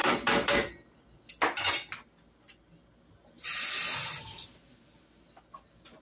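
A metal spoon stirring rice in a metal pot, with quick clinks and scrapes in the first second and again about two seconds in. A brief hiss lasting about a second comes near four seconds in.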